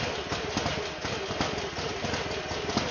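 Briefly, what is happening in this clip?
Harley-Davidson Sportster air-cooled V-twin running through a one-off exhaust: a steady idle.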